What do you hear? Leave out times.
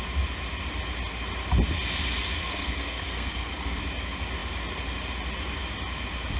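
Steady low drone of potato processing-line machinery, with a few short knocks as potatoes and debris are handled in a wooden bin.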